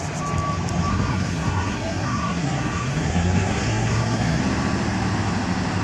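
Backup alarm of a hi-rail service truck beeping evenly at one pitch as the truck reverses along the rails, fading out about halfway through. Underneath, the steady engine drone of road vehicles passing close by grows stronger in the second half.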